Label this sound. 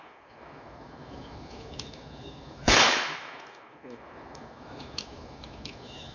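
revolver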